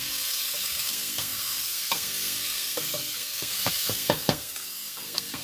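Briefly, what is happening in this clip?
Sliced bell peppers and red onion sizzling as they sauté in a pot, stirred with a wooden spatula that scrapes and knocks against the pot.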